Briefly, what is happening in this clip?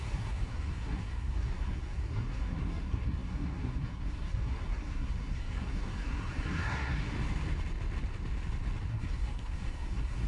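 Motorcycle riding at road speed: steady wind noise on the mount-camera microphone over the engine's hum.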